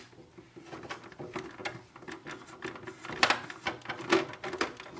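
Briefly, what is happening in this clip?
Screwdriver unscrewing screws from a printer's plastic ink tank unit, with irregular small clicks and knocks of the driver and the plastic parts being handled.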